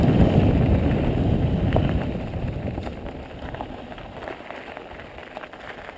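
Wind buffeting an action camera's microphone over the rumble and crunch of mountain-bike tyres rolling on a gravel dirt trail. It starts loud and fades to a much lower level after about two seconds.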